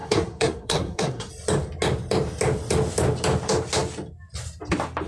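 A stone used in place of a hammer, driving a nail into a plywood sheet: rapid even strikes about four a second, breaking off a little after three and a half seconds in, then two more.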